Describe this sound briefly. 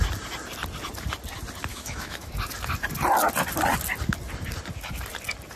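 Dog panting while walking, over a run of footsteps and light clicks on a tarmac path.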